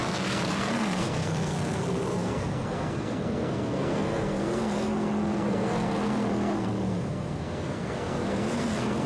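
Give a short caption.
Formula 1 stock car engines running on the track, a continuous engine sound whose pitch wavers up and down as the cars lap.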